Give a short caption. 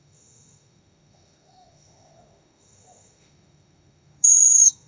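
Blue-crowned hanging parrot (serindit) giving short, shrill, very high calls, calling out to a rival.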